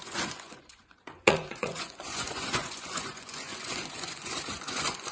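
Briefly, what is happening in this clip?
Clear plastic packaging bags crinkling and rustling as they are handled and opened to unwrap vacuum cleaner accessories.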